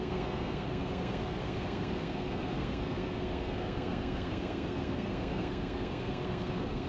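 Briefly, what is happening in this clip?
Motorcycle cruising at steady highway speed: a constant engine note that holds its pitch, under heavy wind and road rush.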